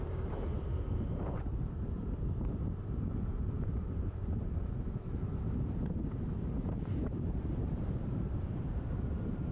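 Heavy wind buffeting the microphone of a camera on a moving motorbike, with the bike's engine running steadily beneath it.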